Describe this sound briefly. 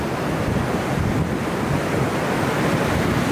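Ocean surf: waves breaking in a steady, continuous rush.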